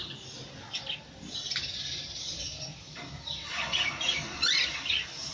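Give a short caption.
Cockatiels chirping in short calls.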